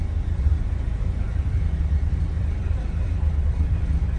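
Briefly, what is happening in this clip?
BMW Compact race car's engine idling steadily, a low rumble heard from inside the cabin.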